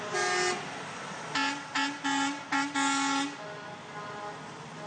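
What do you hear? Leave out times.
Air horns of big-rig trucks passing in a convoy, sounded over and over.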